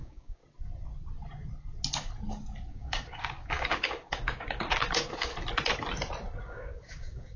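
Typing on a computer keyboard: a few scattered key clicks, then a quick dense run of keystrokes from about halfway through.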